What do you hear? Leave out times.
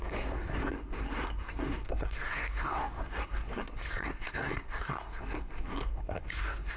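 Close-miked crunching and chewing of ice: bites into a frosted ice block.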